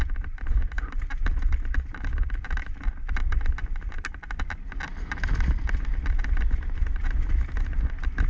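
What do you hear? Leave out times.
Downhill mountain bike ridden fast over a rough dirt forest trail: continuous rattling and clattering of the bike over bumps, tyre noise, and wind buffeting the camera microphone.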